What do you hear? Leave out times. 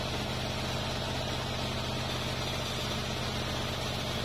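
A vertical bandsaw mill running with a steady, unbroken low hum as a durian-wood timber is fed through and sawn lengthwise.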